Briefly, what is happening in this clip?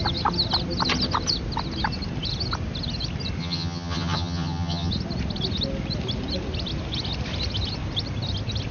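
Wild chicken chicks peeping softly and continuously in quick high calls.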